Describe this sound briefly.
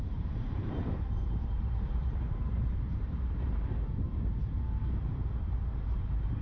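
A steady low rumble with no clear onsets, heaviest in the bass, and a few faint high ticks.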